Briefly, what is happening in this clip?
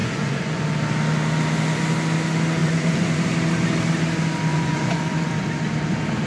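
Car driving along a rutted dirt track, heard from inside the cabin: a steady engine and tyre hum.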